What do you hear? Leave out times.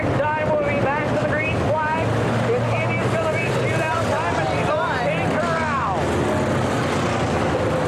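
A field of dirt-track Modified race cars running hard, with many engines overlapping and their notes wavering up and down as the cars pass.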